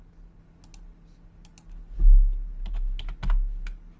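Typing on a computer keyboard: a few light key clicks in the first half, then a quicker run of keystrokes from about halfway, the first and loudest landing with a low thud.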